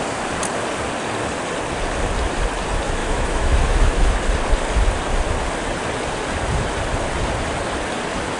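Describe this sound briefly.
Mountain stream water rushing steadily.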